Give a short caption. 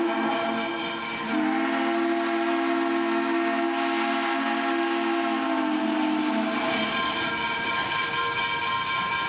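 Steam locomotive No. 58 (an 0-6-0) blowing its whistle in four blasts, long, long, short, long: the grade-crossing signal as it approaches a road crossing. After the last blast, steam hiss and the sound of the approaching engine remain.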